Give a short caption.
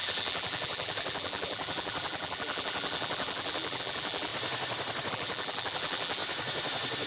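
Boeing Chinook HC6 tandem-rotor helicopter running on the ground: a steady, even rush of rotor and engine noise with a constant high turbine whine.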